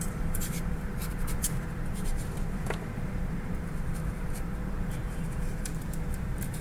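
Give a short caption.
Long sushi knife slicing and carving a raw carrot held in the hand: clusters of crisp, quick cutting clicks as the blade shaves through the hard carrot, over a steady low hum.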